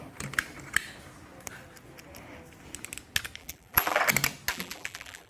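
Socket ratchet clicking and small metal tools and parts clinking on a bench while bolts are worked off exhaust parts, with a denser run of clicks about three and a half seconds in.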